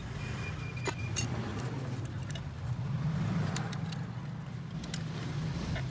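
A motor vehicle's engine running steadily, with scattered sharp metallic clicks and taps over it. A brief high tone sounds about half a second in.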